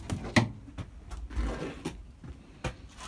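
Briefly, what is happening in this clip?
A metal-edged plywood shipping crate being opened by hand: irregular clicks and knocks from its clasps and lid.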